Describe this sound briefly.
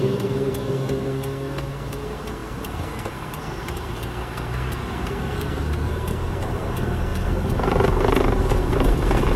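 Inside a car.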